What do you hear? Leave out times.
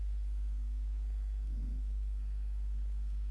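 Steady low electrical mains hum picked up by the recording.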